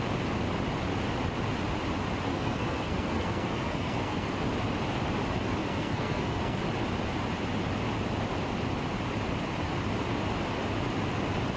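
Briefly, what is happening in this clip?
Flexwing microlight trike in cruise flight: a steady, loud rush of airflow and wind over the microphone, with the engine and pusher propeller droning underneath.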